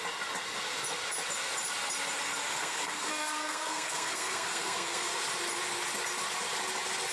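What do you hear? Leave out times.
Ex-JR 205-series KRL electric commuter train passing close by.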